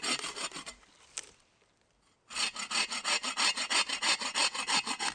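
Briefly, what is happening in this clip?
Agawa Canyon Boreal21 folding bow saw cutting through a thin dead branch in quick, even strokes.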